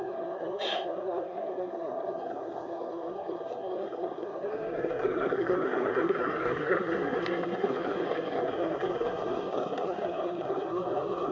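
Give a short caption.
Radio-controlled model truck running: a steady mechanical whirr of motor and gears.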